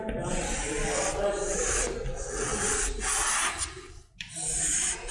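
Chalk scraping across a blackboard in a series of long strokes as curved lines are drawn, with a brief break about four seconds in.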